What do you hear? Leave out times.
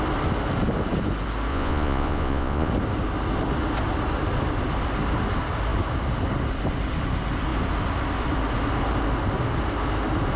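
Ruston-Bucyrus 22RB dragline's engine running steadily with a deep, constant rumble.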